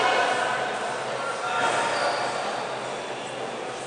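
A man's loud shout ends right at the start, followed by indistinct voices over the steady background noise of a large indoor hall.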